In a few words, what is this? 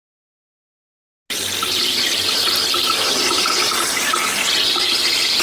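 noise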